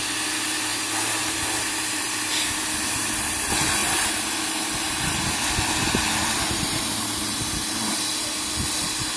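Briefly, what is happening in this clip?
Pressure washer running with a steady motor hum and the hiss of the spray.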